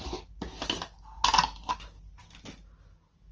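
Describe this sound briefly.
Short scattered rustles and knocks of hands at work on a craft table: a plastic Mod Podge jar being opened and set down, and cardstock hinge strips being handled.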